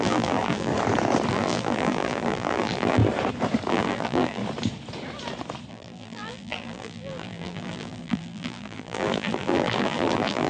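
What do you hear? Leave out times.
Horses walking along a leaf-littered dirt trail.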